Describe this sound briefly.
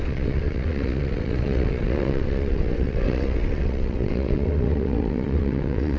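Street traffic heard from a moving electric scooter: a steady low rumble of road and wind noise.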